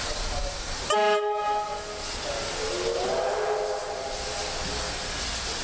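Heritage trains departing: a steady hiss of steam with a short whistle blast about a second in, then a tone that rises and holds for a second or two as the train pulls away.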